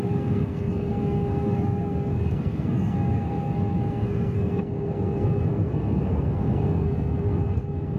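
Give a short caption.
Jet airliner cabin noise on descent.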